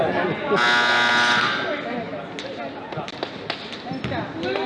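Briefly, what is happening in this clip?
Gym sounds during a basketball game.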